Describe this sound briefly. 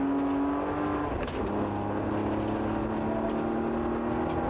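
Nissan Skyline rally car's engine heard from inside the car, pulling hard on a gravel stage.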